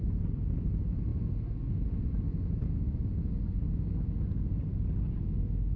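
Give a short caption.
Steady low rumble of an airliner cabin in flight: engine and airflow noise heard from a window seat.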